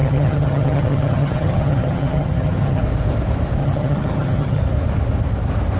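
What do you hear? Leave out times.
Engine of the vehicle moving a parade float, running slowly with a steady low rumble and a fast, even throb.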